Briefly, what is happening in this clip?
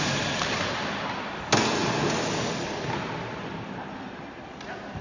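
Training swords built like the 1796 pattern heavy cavalry sword knocking together in sparring.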